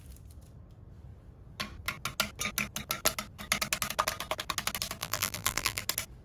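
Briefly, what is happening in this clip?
Slices of American cheese slapping one after another into a stainless steel saucepan: a quick run of slaps that comes faster and faster.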